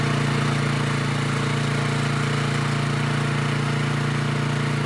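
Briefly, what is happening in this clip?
Small engine running steadily at a constant speed.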